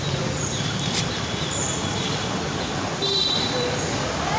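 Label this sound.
bird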